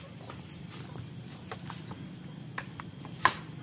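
Scattered light knocks of rough stones being set by hand into a house foundation, with one sharper knock about three and a half seconds in.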